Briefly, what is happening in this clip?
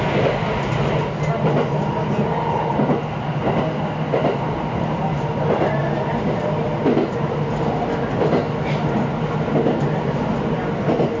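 A JR East 701 series electric train running on the rails, heard from inside: a steady rumble with a constant hum and irregular clicks as the wheels pass over rail joints.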